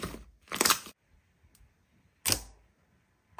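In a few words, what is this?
slime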